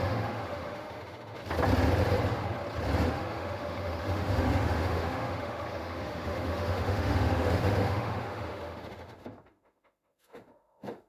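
Star 200 truck's six-cylinder diesel running unevenly after a cold start on a frosty morning, its revs rising and falling, then dying away about nine seconds in. A few short clicks and knocks follow.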